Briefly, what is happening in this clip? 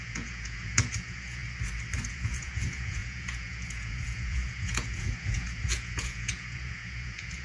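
Scattered small clicks and light scraping of a hand screwdriver turning a small screw into the housing of a 1949 McCulloch 1225A chainsaw, a screw being tried for fit.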